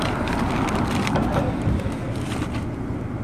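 Brown paper bag crinkling and rustling as a bagel is pulled out of it by hand, a dense crackle that dies down near the end.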